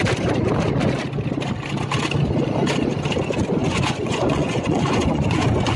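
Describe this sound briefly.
Motorbike engine running at a steady cruising speed, with wind buffeting the microphone as it rides along.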